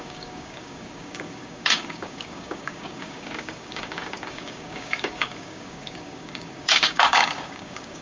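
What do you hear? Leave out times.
Pet monkey eating mixed nuts from a can: sharp clicks and crunches as it picks nuts from the can and bites them.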